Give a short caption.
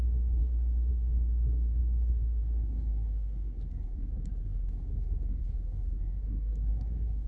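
Low, steady engine and road rumble inside a car cabin as it drives slowly through a wet parking lot in rain.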